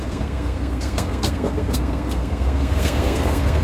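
Steady low workshop rumble with a faint hum, broken by a few faint light clicks.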